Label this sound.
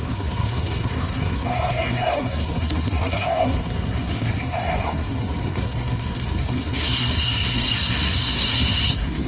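car engine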